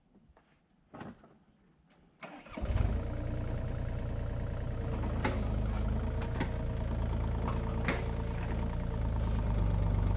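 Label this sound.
UTV engine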